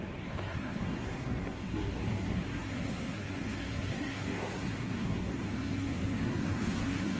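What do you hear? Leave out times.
Ultralight airplane's propeller engine running at low taxi power, growing steadily louder as the plane rolls closer.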